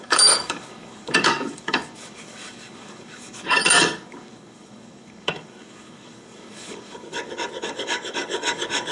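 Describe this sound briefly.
Hand-tool work on an old brace drill held in a bench vise: scattered knocks and scrapes of metal against the parts.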